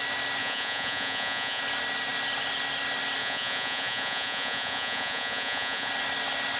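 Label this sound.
electric drill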